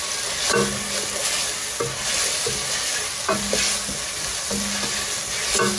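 Food frying in a pan with a faint sizzle as it is stirred, the utensil knocking against the pan three times.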